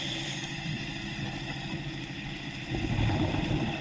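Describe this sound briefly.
Scuba diver breathing through a regulator underwater.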